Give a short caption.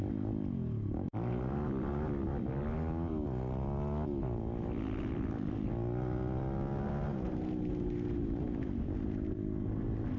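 Pit bike's small single-cylinder four-stroke engine being ridden, its revs repeatedly climbing and dropping as the throttle is worked.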